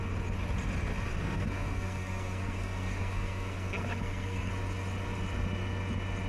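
Daimler Ferret armoured car's Rolls-Royce straight-six petrol engine running steadily while the vehicle drives along, heard as a constant low drone with road and wind noise.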